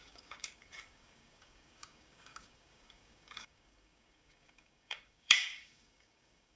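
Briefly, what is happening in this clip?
Metal and plastic parts of an airsoft pistol and a 3D-printed stock being handled and fitted together.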